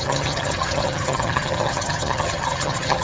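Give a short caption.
Small tabletop water fountain running: water trickling and splashing steadily as it spills from one pot into the next and down onto pebbles.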